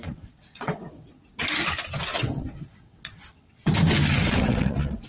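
Two sudden bursts of rattling clatter, each about a second long, one about one and a half seconds in and one about four seconds in: the large, thin-skinned Wubble Bubble Ball being bounced about and knocking into things.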